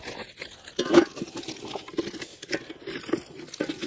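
Dry wooden sticks knocking and scraping together as kindling is laid onto logs in a steel fire bowl, in a run of small clatters with one louder knock about a second in.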